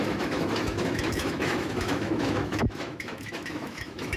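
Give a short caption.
Hailstones pelting down in a heavy hailstorm: a dense hiss made of countless sharp ticks and clicks.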